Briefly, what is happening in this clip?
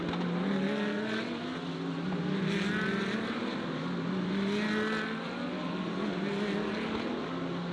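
GT3 race cars accelerating hard one after another, engines climbing in pitch through each gear and dropping back at the upshifts, the sound swelling and fading as each car goes by.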